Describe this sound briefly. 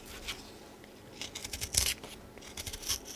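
Japanese Power Grip carving gouge cutting basswood by hand: a few short, faint, crisp scrapes as chips are pared off.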